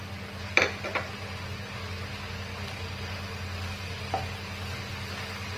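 Julienned carrot and jicama sizzling in a frying pan while a wooden spatula stirs sugar and seasoning through them, with a few sharp clacks of the spatula against the pan about a second in and a lighter one midway.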